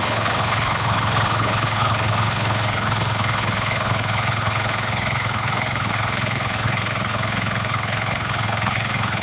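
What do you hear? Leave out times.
Engine of a COHO walk-behind rotary tiller running steadily under load while its tines churn the soil.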